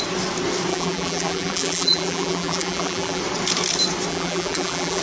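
A steady low hum with scattered short, light clicks.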